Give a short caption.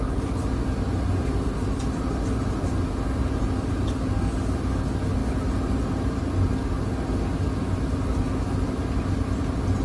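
A machine running with a steady low rumble and a constant hum.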